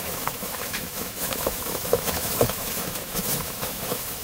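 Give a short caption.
Young pet rats scrabbling over pelleted paper bedding and a plastic hideout.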